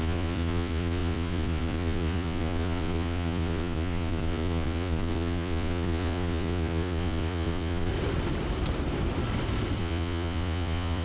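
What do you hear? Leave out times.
2009 Harley-Davidson Crossbones' air-cooled V-twin engine running at road speed, mixed with wind noise.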